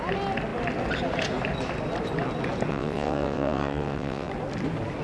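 Indistinct background chatter of several voices, steady throughout, with faint scattered clicks.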